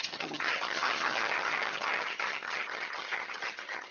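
Small audience applauding: many hands clapping together, starting about half a second in and tapering off near the end.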